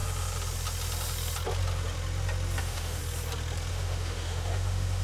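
JCB backhoe loader's diesel engine running steadily while the backhoe arm digs into earth, with a few brief knocks.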